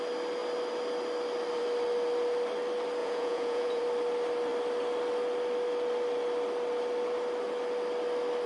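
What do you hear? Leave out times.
Truck cab noise at highway speed: a steady whine over an even hiss of road and wind.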